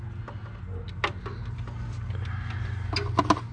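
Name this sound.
car part handling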